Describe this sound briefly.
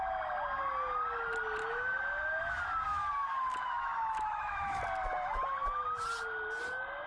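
Several ambulance sirens sounding together.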